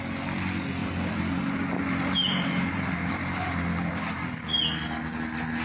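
Outdoor ambience: a steady low hum with a few short, falling bird chirps, about two and four and a half seconds in.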